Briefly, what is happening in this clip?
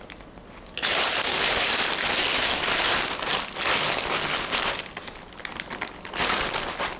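Thin plastic bags crinkling in repeated bursts as they are handled: a clear bread bag and a Glad Flex'n Seal freezer zipper bag being pulled open.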